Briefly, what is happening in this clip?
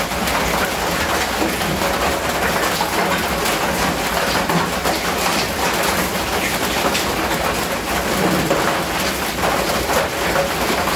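Heavy rain falling on a corrugated metal roof: a steady, loud hiss with no let-up.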